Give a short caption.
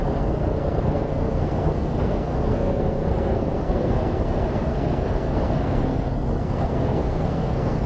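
Single-cylinder dual-sport motorcycle engine running steadily while riding along, heard from on the bike, with wind noise on the microphone.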